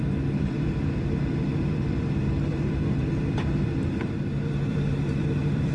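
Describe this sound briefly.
Cabin noise inside a Boeing 737-700 taxiing after landing: a steady hum and rumble from its CFM56-7B engines at idle, with several steady tones.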